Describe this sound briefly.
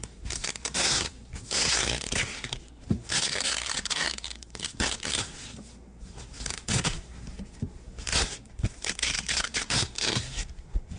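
Black hook-and-loop (Velcro) straps ripped apart over and over close to the microphone.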